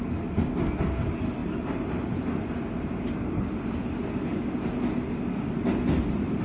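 Moscow metro train running, heard from inside a moving car: a steady low rumble of wheels and running gear with a few sharp clicks. A faint high whine joins about four and a half seconds in.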